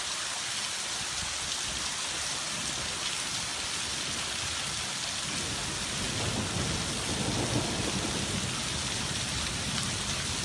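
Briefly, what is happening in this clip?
Heavy downpour in a storm: steady rain hammering on roof tiles and a flooded street.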